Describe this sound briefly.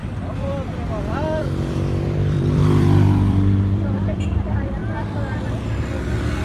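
Roadside traffic noise from a stopped queue of vehicles.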